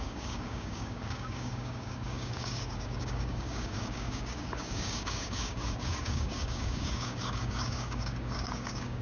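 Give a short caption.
Yellow Lyra Aquacolor water-soluble wax crayon scratching and rubbing across drawing paper in many short strokes as flower petals are outlined.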